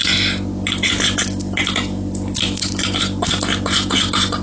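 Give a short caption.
Fingers tapping on a phone's touchscreen close to its microphone.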